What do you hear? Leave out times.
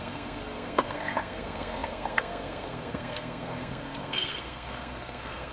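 Steel kitchen bowls and plates clinking lightly as chopped herbs are moved between them: a few scattered small knocks over a faint steady hiss.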